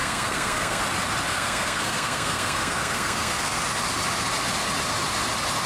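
Heavy downpour driven by strong wind: a steady, even rushing noise of rain and gusts with no distinct strikes or claps.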